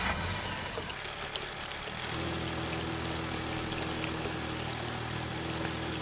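Shallow creek water trickling and babbling over stones. About one and a half seconds in, a steady low drone of several tones joins it and holds.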